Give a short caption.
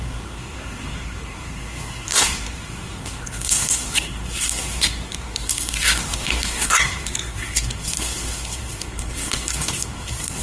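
A clear plastic squishy toy filled with foam beads being squeezed and pulled apart by hand: scattered crinkles and crackles of the plastic, with a few sharp snaps and foam beads crunching.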